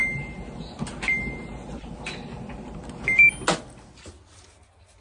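Washing machine control panel beeping as it is set: two short beeps about a second apart, then a quick pair of higher beeps and a sharp clunk a little under three and a half seconds in.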